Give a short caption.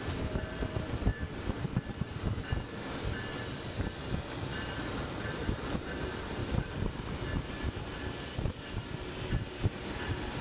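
Retired Budd R32 subway cars rolling slowly past at close range on street track, with steel wheels rumbling on the rails and a thin wheel squeal.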